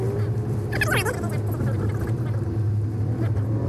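Truck driving on a gravel road, heard from inside the cab: a steady low rumble of engine and tyres. A brief higher-pitched gliding sound rises over it about a second in.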